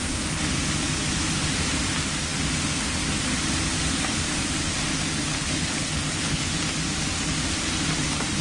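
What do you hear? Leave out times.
Bacon strips sizzling on a hot flat-top griddle as more strips are laid down.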